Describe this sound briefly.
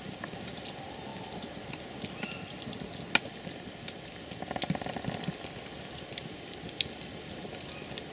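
Scattered light ticks and patter of rain dripping through the wet woodland, with a few short faint bird calls now and then.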